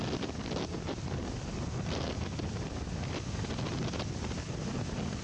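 Wind buffeting the microphone in a steady low rumble, with waves washing onto a rocky shore beneath it.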